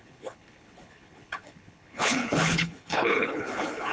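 Mostly quiet, with two faint ticks in the first half. From about two seconds in, heavy upholstery fabric rustles and slides as the appliquéd pillow top is handled and turned over on the table.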